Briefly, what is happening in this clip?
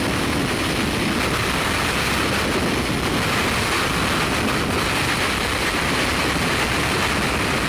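Freefall wind rushing over a skydiver's camera microphone: a loud, steady rush of air noise.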